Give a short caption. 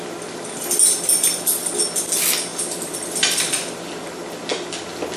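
Close-miked mouth sounds of eating sushi, with small clicks and taps of chopsticks and a small bowl.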